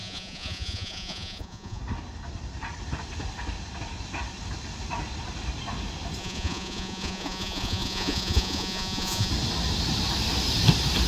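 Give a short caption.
A train of railway coaches rolling past and away over the rails.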